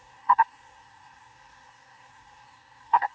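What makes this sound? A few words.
meerkat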